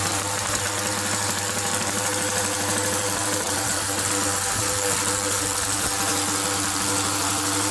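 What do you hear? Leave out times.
Scale model V8 engine driving a wooden propeller, running at a steady speed.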